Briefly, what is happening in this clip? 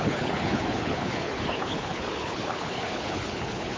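Ocean surf breaking and washing over a rocky reef, a steady rushing noise, with wind buffeting the microphone in low gusts.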